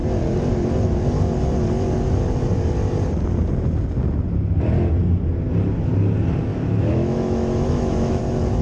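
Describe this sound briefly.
Crate late model dirt-track race car's V8 engine at racing speed, heard from inside the car. The engine note climbs in pitch under throttle.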